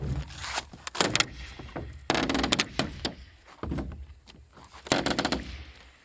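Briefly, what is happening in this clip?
Pry bar and scraper scraping and knocking against plywood roof decking as black roofing membrane is pried up and torn off: a run of irregular scrapes, thunks and clinks.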